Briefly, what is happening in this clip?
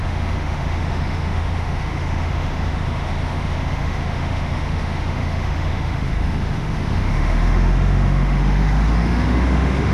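Articulated city bus idling at the stop with a steady low engine rumble.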